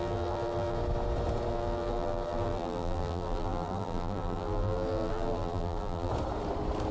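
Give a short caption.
Gilera Stalker 50 cc two-stroke scooter engine running at high revs on a bumpy dirt track. Its pitch drops as the throttle eases a few times.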